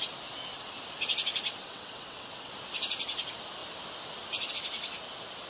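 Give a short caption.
Treeshrew's call.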